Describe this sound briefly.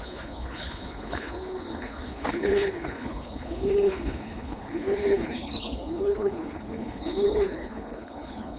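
A pigeon cooing.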